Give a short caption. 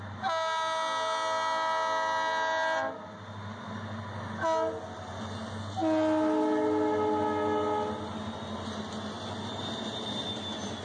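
Diesel freight locomotive's air horn sounds three blasts, long, short and long, each a chord of several tones. After the horn, freight cars roll past steadily, their wheels clicking over the rail joints.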